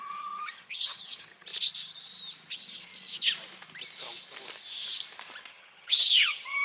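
Macaque screaming: a run of about six high-pitched, arching screams in quick succession, with a thinner, nearly steady squeal at the start and again near the end.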